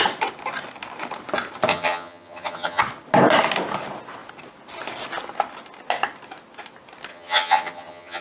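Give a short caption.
Plastic clicks, knocks and rattles of a cordless handheld vacuum's housing and battery pack being handled and fitted back together.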